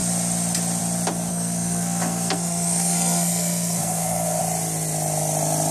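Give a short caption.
Mazda RX-8's two-rotor Renesis rotary engine running loud and steady at cold-start idle, heard close up in the engine bay.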